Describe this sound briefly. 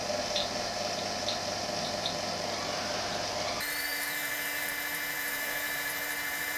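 Electric vacuum pump running steadily while hydrogen gas is drawn through the lines.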